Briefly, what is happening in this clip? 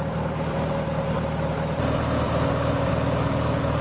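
Vintage tractor engine idling steadily.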